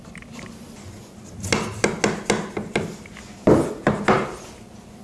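Rubber mallet tapping a glued-up cherry table frame to seat its joints. A quick run of about six light taps comes about one and a half seconds in, then three louder blows a second later, and one more near the end.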